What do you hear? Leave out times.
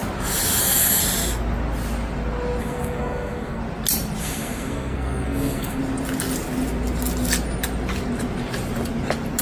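A person eating close to the microphone.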